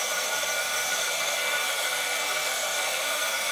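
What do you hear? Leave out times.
Handheld heat embossing tool blowing hot air steadily, a fan's rush with a steady motor whine, melting clear embossing powder on a stamped card panel.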